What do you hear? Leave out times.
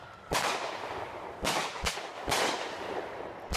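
Aerial fireworks going off: a steady series of sharp bangs from shells bursting overhead, with stretches of hiss between them.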